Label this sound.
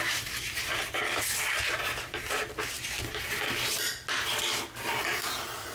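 bone folder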